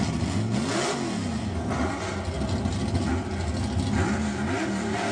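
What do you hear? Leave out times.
Drag-racing '40 Willys gasser's engine running loud at the strip.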